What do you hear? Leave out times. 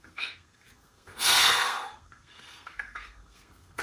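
A man breathing out hard with each rep of a dumbbell chest exercise.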